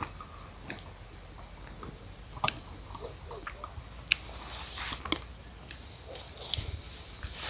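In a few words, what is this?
insect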